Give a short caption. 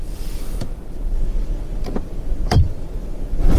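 A sharp switch click.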